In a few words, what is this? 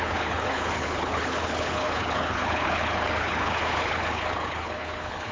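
jet engine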